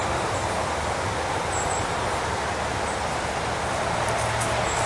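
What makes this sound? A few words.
outdoor ambience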